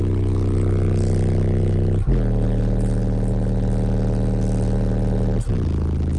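Car audio system of eight 15-inch Avatar STU subwoofers playing loud, deep sustained bass notes that jump to a new pitch about every three seconds.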